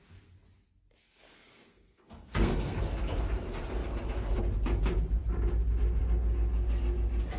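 The sliding door of a 1980s Končar traction lift bangs shut about two seconds in. A steady low rumble from the lift follows, with a few sharp clicks.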